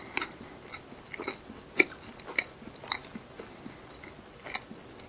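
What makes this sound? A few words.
chewing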